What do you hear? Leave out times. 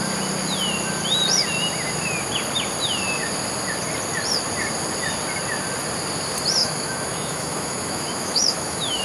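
Forest insects keeping up a steady, high-pitched drone on several pitches. Short bird calls, mostly quick curving, falling notes, come in scattered runs over it.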